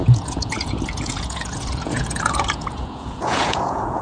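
White wine poured from a glass bottle into a metal camping pot, splashing and dripping, with a light knock as the pour begins. Near the end, a single short snap of a branch breaking close by.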